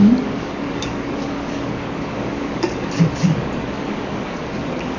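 Chopsticks clicking lightly against a ceramic plate a few times while someone eats, with a few soft chewing sounds over a steady low room hum.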